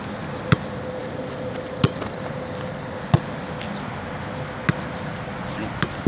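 Football being kept up in the air as players pass it between them: a sharp thud of each touch on the ball, roughly every second and a quarter, six in all, the last two close together near the end.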